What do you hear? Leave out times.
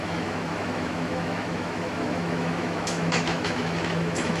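Steady hum and hiss of an electric fan running in a small room.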